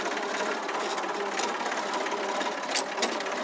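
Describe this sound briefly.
Old farm tractor engine running steadily while driving, heard from the driver's seat.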